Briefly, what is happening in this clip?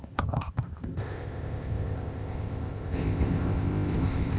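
Outboard motor of a bass boat running at speed: a steady low drone under loud rushing wind and water.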